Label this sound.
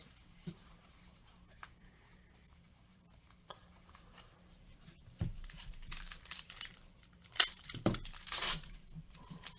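card pack wrapper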